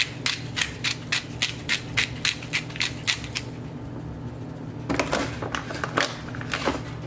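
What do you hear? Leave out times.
Pepper mill being twisted.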